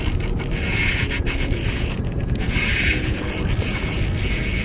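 Shimano Stradic spinning reel being cranked against a hooked fish, its gears and line rolling over the spool in a continuous mechanical whirr.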